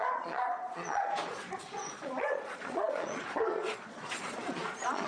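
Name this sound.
dog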